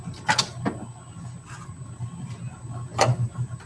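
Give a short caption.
A few scattered sharp clicks and taps over a low background hum.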